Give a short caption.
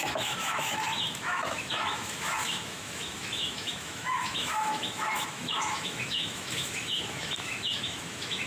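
Birds chirping busily in rapid short chirps, mixed with whistled calls that rise and fall, and a few sharp knocks.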